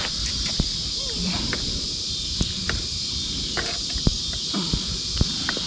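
Steady high-pitched insect chorus droning from the woods, with a few light clicks and ticks scattered through it.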